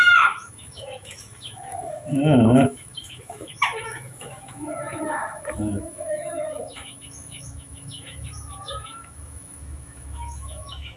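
A baby monkey calling: one loud, high-pitched call with a wavering pitch lasting about a second near the start, followed by a series of faint short squeaks and chirps. A louder, lower voice sound comes about two seconds in.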